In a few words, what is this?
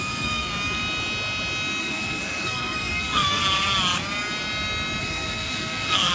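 electric eraser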